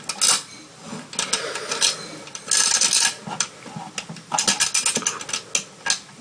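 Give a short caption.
Irregular metallic clicks and clinks of a 1-inch cable connector and its locknut being worked by hand and tightened into the bottom knockout of an electric meter socket.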